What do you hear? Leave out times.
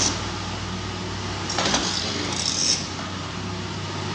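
Komatsu hydraulic excavator's diesel engine running with a steady low hum.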